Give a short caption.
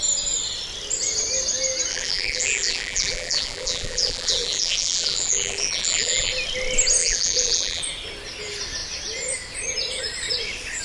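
Birdsong ambience: many small birds chirping and trilling at once, overlapping continuously.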